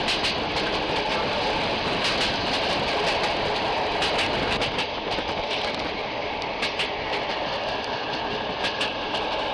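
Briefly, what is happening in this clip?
Passenger train hauled by an SM48 diesel locomotive, heard from a carriage window while running at speed: a steady loud rumble with the wheels clicking over rail joints.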